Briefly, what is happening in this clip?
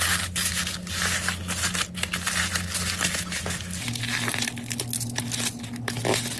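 Plastic packaging and a pink poly bubble mailer crinkling and rustling in the hands as a small jewelry order is slid into the mailer, a dense run of small irregular crackles.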